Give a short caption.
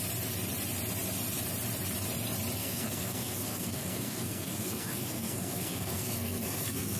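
Cut vegetables frying in oil in a wok, a steady sizzling hiss.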